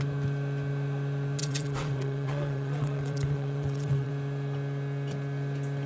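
Steady electrical hum with a few light clicks and taps as the glass back cover of a Samsung Galaxy S6 edge is pressed down into place by hand and the phone is handled.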